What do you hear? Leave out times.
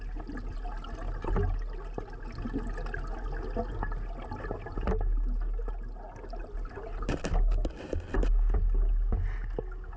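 Scuba diver breathing underwater.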